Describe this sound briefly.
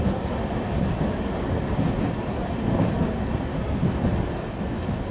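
A train running on the track, a steady rumble with a few sharp clicks of wheels over rail joints.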